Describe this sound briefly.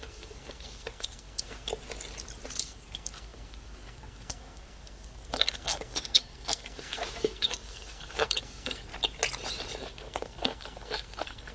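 Close-miked chewing and biting of octopus dipped in chili sauce.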